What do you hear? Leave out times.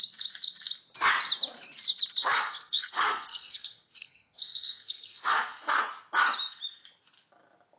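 A small dog barking at birds.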